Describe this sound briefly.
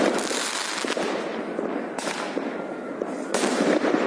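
Many fireworks and firecrackers going off all around in a continuous din of bangs and crackling.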